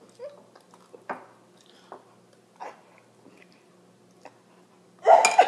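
Someone chewing a mouthful of cereal, with a few faint sharp clicks spaced out over several seconds. A loud burst of voice breaks in near the end.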